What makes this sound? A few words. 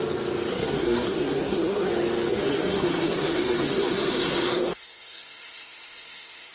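pressure washer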